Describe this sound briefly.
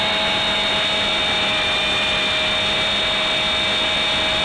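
Blade 400 electric RC helicopter's motor, gears and rotor whining loudly and steadily, picked up by the onboard camera's microphone. The pitch holds mostly steady, with small shifts, over a rushing noise.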